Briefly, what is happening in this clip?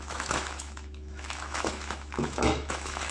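Plastic mailing pouch crinkling as hands cut and pull open its taped end, with a few sharper crackles scattered through.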